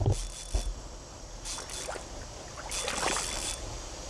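Water splashing and sloshing in short surges as a hooked common carp thrashes at the surface of a shallow river, the biggest surge about three seconds in.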